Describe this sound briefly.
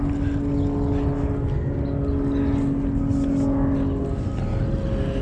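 An engine droning steadily at a low pitch that shifts slightly now and then.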